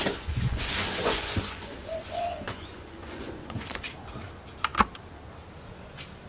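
Footsteps and rustling, a brief pigeon coo a couple of seconds in, then a few sharp knocks and clicks as an old wooden outhouse door with a latch is pushed open.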